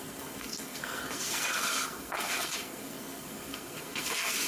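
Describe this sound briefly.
Plastic spoon scraping and tapping as cooked rice is scooped from a plastic instant-rice tray into a paper cup noodle cup: a few short, quiet scrapes and a couple of sharp clicks.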